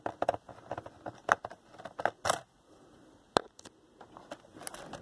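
Plastic bottom access panel of a Gateway MT6460 laptop being worked loose and pulled off by hand: irregular small clicks, taps and scrapes, with a stronger cluster around one and a half to two and a half seconds in.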